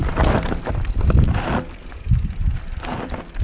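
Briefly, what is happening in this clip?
Mountain bike descending a loose, stony singletrack: tyres crunching over gravel and rocks, with frequent knocks and rattles from the bike and a low rumble of wind on the microphone.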